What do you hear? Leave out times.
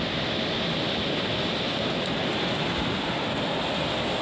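Waves breaking in a steady rush of surf, with wind buffeting the microphone.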